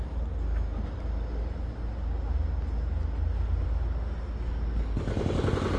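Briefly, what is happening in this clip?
Electric Berner Oberland Bahn train at the station.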